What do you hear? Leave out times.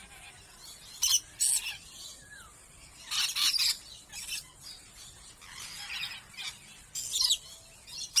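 A flock of lorikeets calling, with short, shrill screeches and chirps, many overlapping and coming in irregular clusters with brief lulls between them.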